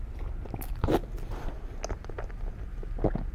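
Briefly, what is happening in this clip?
A person eating soft, creamy soy-milk cake from a spoon: wet chewing and lip-smacking.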